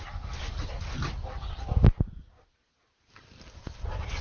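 Young Rottweiler panting and whimpering as it snaps at water from a garden hose, over a hissing noise. A single loud knock comes about one and a half seconds in, then the sound cuts out for about a second before the noise returns.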